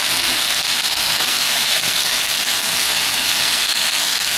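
Halved potatoes, diced pumpkin and lemon slices sizzling in olive oil on a hot flat griddle plate: a steady frying hiss.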